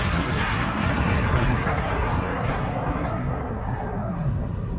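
Wind buffeting the microphone: a loud, deep, uneven rush of noise that eases a little in the second half.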